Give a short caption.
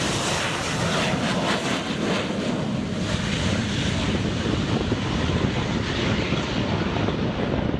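AV-8B Harrier's Rolls-Royce Pegasus vectored-thrust turbofan at takeoff power: a loud, steady jet rush through the short takeoff run and climb-out.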